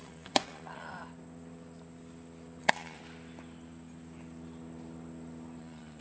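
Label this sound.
baseball glove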